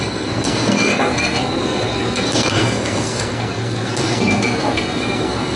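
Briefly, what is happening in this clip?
Wine bottle labeling machine running.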